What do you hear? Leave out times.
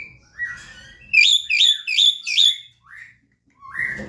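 Javan myna singing: quick phrases of sharp chirps and whistled notes broken by short pauses.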